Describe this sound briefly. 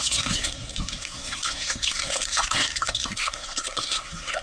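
Water pouring and splashing in several bursts, among scattered knocks and clicks of kitchen handling.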